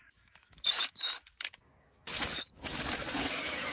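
18V GMC cordless drill driving a scissor jack's screw through a hex-key extension bar. It gives a few short bursts about a second in, then from about halfway runs steadily as it winds the jack up under load.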